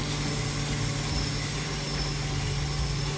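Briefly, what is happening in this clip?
1992 Subaru SVX's 3.3-litre flat-six engine running steadily in drive, with the car up on stands and its wheels turning freely off the ground.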